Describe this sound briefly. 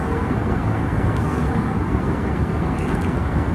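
Wind buffeting the microphone, a steady low rumble, over water lapping at the bank with a few faint small ticks.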